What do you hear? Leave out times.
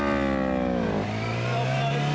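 Sport motorcycle engine idling steadily, heard close up from the bike itself.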